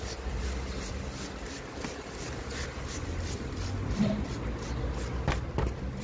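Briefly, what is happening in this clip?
Hand-held trigger spray bottle squirting degreaser over an engine bay, over a rough rubbing of handling noise, with a few sharp clicks.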